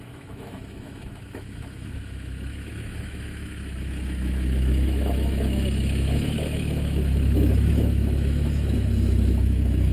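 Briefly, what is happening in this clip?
A road vehicle running, with a low steady rumble.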